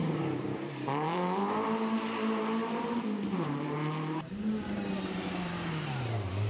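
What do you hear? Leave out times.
Renault Clio Sport rally car's four-cylinder engine revving hard.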